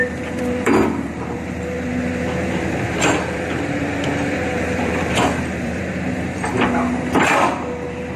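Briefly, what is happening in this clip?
SK07 long-arm excavator running steadily with a constant engine and hydraulic drone, while its bucket works the earth, giving irregular sharp knocks and clanks.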